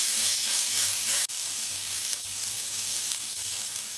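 Beef tenderloin steak searing in hot oil in a frying pan, freshly turned onto its second side: a steady sizzle over a low hum, cutting out for an instant about one and a half seconds in.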